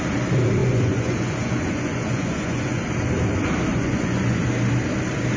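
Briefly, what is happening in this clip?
Industrial popcorn-making machinery running: a loud, steady mechanical drone with a low hum underneath.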